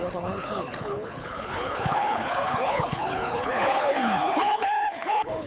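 Many overlapping voices shouting and calling at once, a mix of players and spectators. It grows louder about one and a half seconds in.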